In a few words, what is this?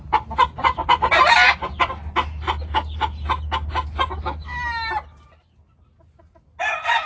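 rooster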